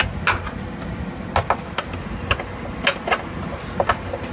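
Light, irregular clicks and taps of a screwdriver working against a cassette deck's plastic and metal chassis, about ten scattered clicks.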